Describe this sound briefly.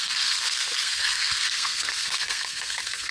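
Steak sizzling on the campfire.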